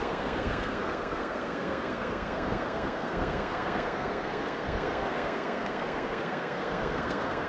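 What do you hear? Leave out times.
Fast, high river water rushing over rocks and riffles: a loud, steady wash with a few faint clicks.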